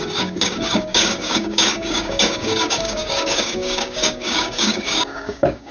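Hand plane run on its side along a shooting board, shaving the edge of a plywood panel square: quick, even scraping strokes, about three a second. The strokes stop near the end, followed by two sharp knocks.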